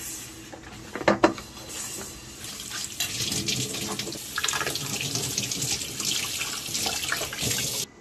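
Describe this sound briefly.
Kitchen tap running onto a stainless steel frying pan being rinsed in the sink, the water splashing off the metal.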